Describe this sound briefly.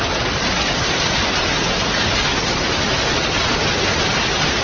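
Steady rain: a dense, even hiss of many drops landing, with no let-up or change.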